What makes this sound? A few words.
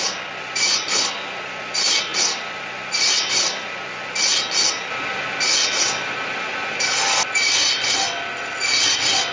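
wood sanding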